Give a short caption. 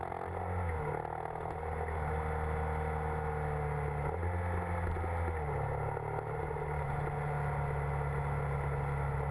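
Motorcycle engine running at road speed.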